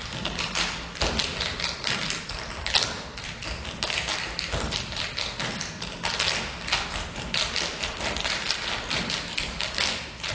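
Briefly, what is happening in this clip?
Tap shoes with metal plates, worn by a group of dancers, striking a stage floor in fast, dense rhythms of clicks and stamps.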